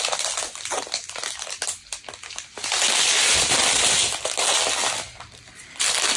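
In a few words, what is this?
plastic bag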